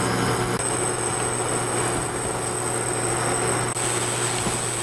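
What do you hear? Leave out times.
Duxtop induction cooktop humming steadily with its cooling fan running, under a hiss of onions frying in the pan on it. The sound jumps in level at several cuts.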